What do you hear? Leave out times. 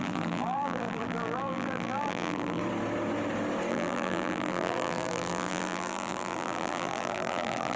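Several street cars' engines running as they lap an oval track together, with voices from the crowd or a public-address announcer mixed in underneath.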